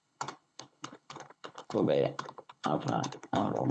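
Typing on a computer keyboard: a quick run of keystrokes starting about half a second in. A voice speaks over the keystrokes in the second half.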